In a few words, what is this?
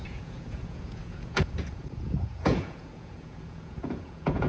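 knocks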